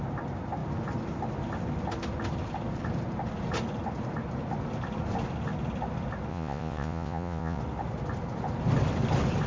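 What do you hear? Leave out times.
Cabin noise of a Scania K 360 IB coach on the move.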